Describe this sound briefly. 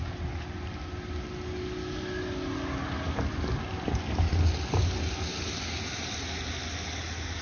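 GWR Class 165 diesel multiple unit running away down the line, its engine and wheel rumble fading steadily into the distance.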